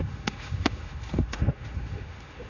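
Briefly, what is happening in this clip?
Padded sparring swords striking each other and a round shield: irregular sharp knocks and clacks scattered through the bout, some singly, some in quick pairs.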